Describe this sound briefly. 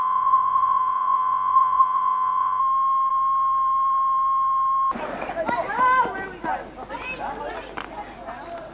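Steady 1 kHz broadcast line-up tone, the test signal that goes with colour bars, with a faint hiss.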